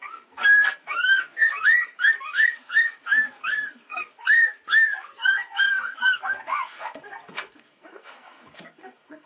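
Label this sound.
puppy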